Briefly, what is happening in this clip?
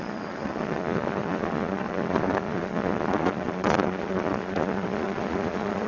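Kawasaki ZX-10R inline-four engine running at a steady cruising speed, its pitch holding nearly constant, with wind noise throughout. Several short, louder gusts of wind hit the microphone.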